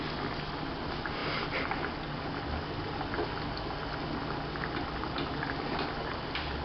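Large pot of pasta water at a rolling boil, a steady bubbling hiss, with scattered small pops and clicks as tomato sauce is stirred in the pan beside it.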